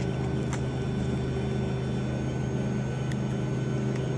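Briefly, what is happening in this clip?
Steady machine hum at one constant low pitch, with a few sharp clicks over it.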